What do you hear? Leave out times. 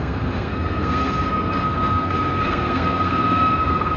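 BNSF freight train rolling past, a steady rumble of cars over the rails with high, steady wheel squeal ringing above it.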